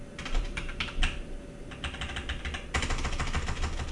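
Typing on a computer keyboard: quick runs of key clicks with short pauses between them, the densest run in the last second or so.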